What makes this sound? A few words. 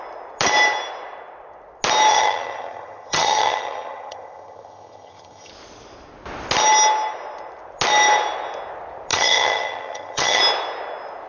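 pistol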